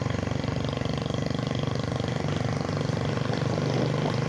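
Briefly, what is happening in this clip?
Small motorcycle engine running steadily at cruising speed, with road and wind noise.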